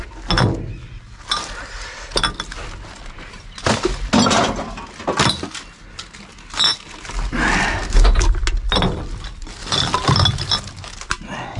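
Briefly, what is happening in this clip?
Glass bottles and other containers clinking and clattering in quick, irregular knocks as they are rummaged through and handled.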